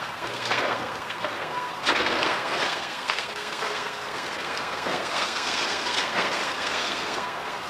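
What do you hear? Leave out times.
Demolition excavator tearing down a brick building: its diesel engine runs steadily under a clatter of breaking timber and falling brick, with several sudden crashes of debris.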